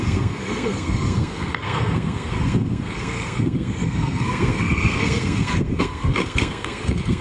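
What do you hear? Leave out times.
RC short course truck's motor whining, rising and falling in pitch as the truck speeds up and slows on the dirt track, over a heavy wind rumble on the microphone.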